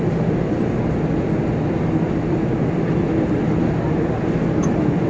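R142A subway train starting to pull out of the station, heard from inside the car: a steady mix of traction motor and wheel noise with a faint hum.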